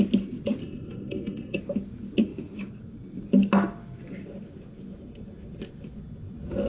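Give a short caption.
Handling noise from fingers stretching elastic bands and hooking them onto the clips of an LA-220 microphone shock mount's cage: scattered small clicks and rubbing.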